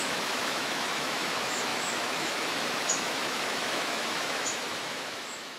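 Forest ambience: a steady rushing hiss with small birds giving short high chirps every second or so. It fades out near the end.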